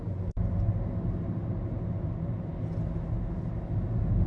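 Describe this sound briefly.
Maruti Suzuki Baleno driving, heard from inside the cabin: a steady low engine and road rumble.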